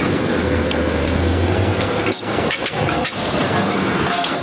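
Steady outdoor traffic noise, with a vehicle engine's low drone for the first two seconds and a few light clinks.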